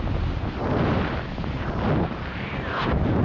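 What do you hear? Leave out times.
Wind noise buffeting the camera microphone during a descent under an open parachute canopy: a loud, continuous rumble with repeated gusting surges.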